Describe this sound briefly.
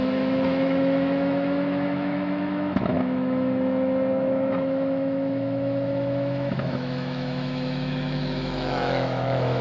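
Racing car engines accelerating hard down a straight. Each engine's pitch climbs steadily and drops sharply at every upshift, several times over.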